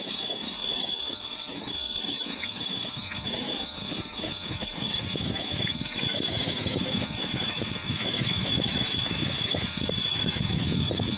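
Handling of a wet nylon-mesh umbrella fish trap: the net rustles and scrapes in many short strokes, growing busier near the end, over a steady high-pitched whine.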